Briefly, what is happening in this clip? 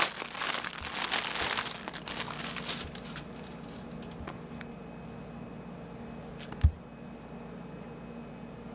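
Clear plastic poly bags crinkling and rustling as hands open them and pull clothing out, in three stretches with quieter pauses between.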